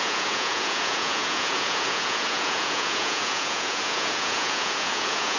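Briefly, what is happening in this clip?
Muddy floodwater pouring over a low river weir and churning in the pool below: a steady, unbroken rush of falling water, the river still running high the day after a flood.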